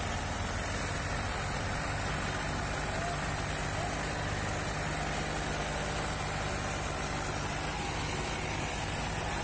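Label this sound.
tractor engine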